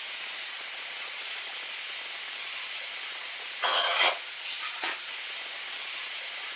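Water running from a bathroom sink tap in a steady hiss. A brief louder burst comes about four seconds in, and a smaller one about a second later.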